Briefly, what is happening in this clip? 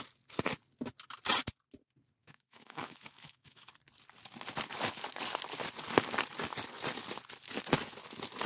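Bubble wrap and plastic packaging crinkling and crackling as it is handled and folded around small packets, with tape being torn from a handheld dispenser.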